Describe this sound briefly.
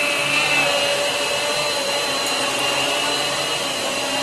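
Riccar Pizzazz canister vacuum running steadily with its electric power head, the brush head pushed back and forth across carpet. The motor's hum holds an even pitch throughout.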